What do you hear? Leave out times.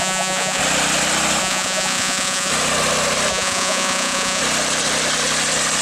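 Walk-behind power trowel's small gasoline engine running steadily as it finishes the concrete slab, its pitch wandering slightly.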